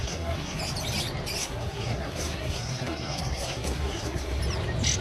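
Many caged songbirds chirping, short high chirps scattered throughout over a low steady hum, with a quick run of sharp chirps near the end.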